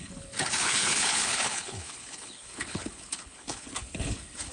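Scattered knocks and clatters, with a short hissing rush about half a second in and a louder knock near the end.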